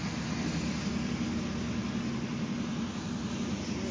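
Diesel engine of a heavy Smerch multiple-rocket-launcher truck driving past on a street: a steady low drone with an even hiss over it, as picked up by a phone microphone.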